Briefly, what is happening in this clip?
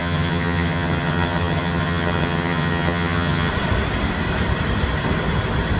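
Coal train's hopper wagons rolling steadily past, a continuous rumble and clatter of wheels on the rails with a faint steady whine over it.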